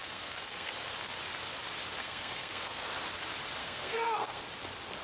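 Steady rain falling, with individual drops ticking close by. A short voice-like cry cuts in about three and a half seconds in.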